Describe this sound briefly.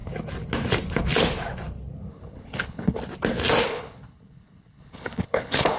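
Large kitchen knife chopping ears of fresh corn on the cob into rounds on a chopping board.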